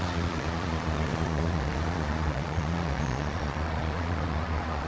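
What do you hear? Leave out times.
Street traffic: road vehicles running past.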